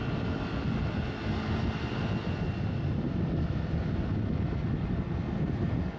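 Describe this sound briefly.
Motorcycle riding along, likely the rider's Hero Xpulse 200 4V single-cylinder.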